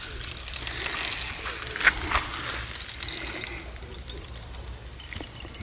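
Carp angler's spinning reel being cranked against a hooked fish, its gears giving a quiet run of fine clicking and ticking that is busiest in the first couple of seconds.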